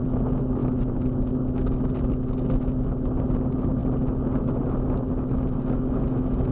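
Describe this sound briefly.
Microlight trike's engine and propeller droning steadily in level cruise flight, one unchanging pitch throughout.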